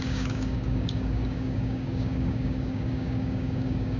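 A steady machine hum with a low rumble beneath it, with a few faint clicks over it. The hum stops at the very end.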